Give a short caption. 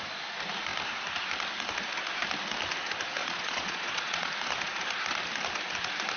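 HO scale model train rolling along the track.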